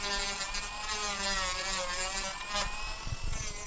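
A small handheld power tool running steadily, its motor pitch wavering slightly as the load changes.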